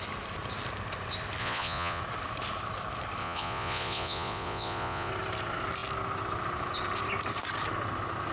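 Layered sheaths of a banana-tree trunk handled and peeled apart by hand, with rustling and three sharp snaps, about one and a half, three and a half and seven and a half seconds in. Short falling bird chirps recur throughout over a steady hum.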